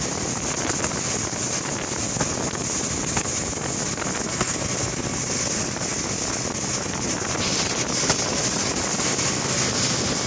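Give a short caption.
Small fishing boat on the sea: a steady mix of engine, water noise and wind buffeting the microphone.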